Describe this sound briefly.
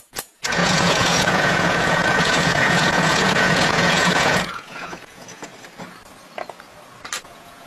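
Steel pieces clinking sharply a few times as they are fitted onto a rod.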